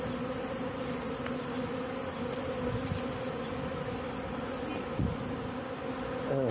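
A swarm of honeybees buzzing in a steady drone around the hive the swarm has just left. About six and a half seconds in, a single bee flies close past, its hum bending in pitch as it goes by.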